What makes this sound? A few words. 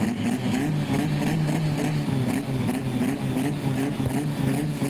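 race car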